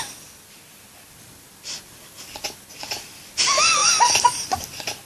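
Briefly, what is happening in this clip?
A rubber dog ball squeaking as it is pressed in a dog's mouth.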